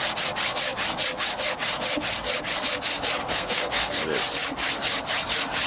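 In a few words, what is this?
hand saw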